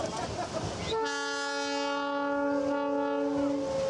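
A paddle steamer's steam whistle sounding one long steady blast of about three seconds, starting about a second in, over wind and water noise.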